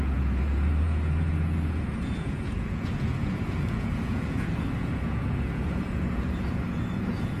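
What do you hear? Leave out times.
Cabin noise of a Volvo B9SALF articulated low-floor bus under way: its Volvo D9B six-cylinder diesel running through a Voith Diwa automatic gearbox, with road noise and interior rattles.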